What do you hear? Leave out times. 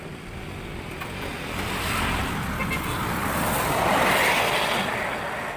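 A road vehicle passing by.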